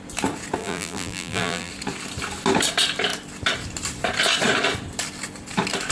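Marie biscuits being snapped and broken by hand, with pieces and crumbs dropping onto the biscuits in a stainless steel bowl: a run of irregular crisp cracks and light clatters.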